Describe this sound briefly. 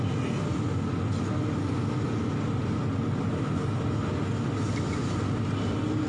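Hydraulic excavator's diesel engine running with a steady low hum as the machine digs, heard from the operator's cab.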